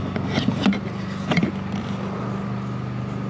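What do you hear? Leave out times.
A steady low mechanical hum runs throughout.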